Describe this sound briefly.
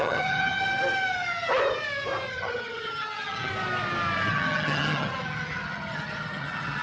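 A dog barks several times.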